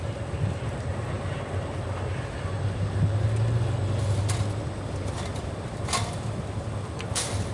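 Low, steady drone of a distant motor that swells slightly midway, with a few sharp clicks in the second half.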